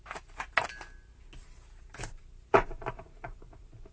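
Tarot cards being shuffled by hand: a run of irregular soft clicks and snaps of card against card, with one sharper tap a little under three seconds in.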